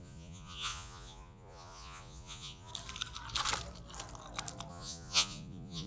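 Close-up handling noise of a nylon mesh landing net and a frog lure: crinkly rustling and scratching with a few sharp clicks, the sharpest about five seconds in, as fingers work the lure's hooks free of the mesh.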